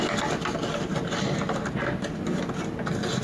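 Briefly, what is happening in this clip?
Origami paper being folded and creased by hand on a wooden desk: faint, irregular rustles and crinkles with small sharp clicks as the folds are pressed down.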